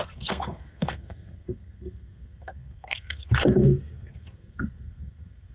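Small dog chewing and crunching food in crisp, scattered clicks, with one much louder bite about three and a half seconds in as it takes a morsel from chopsticks.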